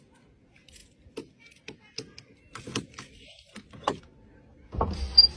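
A bunch of car keys jangling and clicking as a key is worked at a car door's lock and handle. About five seconds in there is a sudden louder knock, followed by a steady noise.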